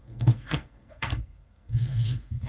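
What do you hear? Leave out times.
Tarot cards being shuffled and handled: scattered soft clicks and rustles.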